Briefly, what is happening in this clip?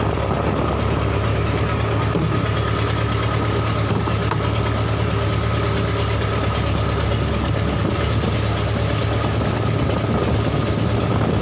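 Inboard engine of a wooden fishing trawler running steadily under way, a constant low drone.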